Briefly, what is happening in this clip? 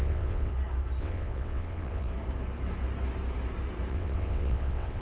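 Steady low rumble of a tour boat's engine, heard inside the passenger cabin, with other passengers talking in the background.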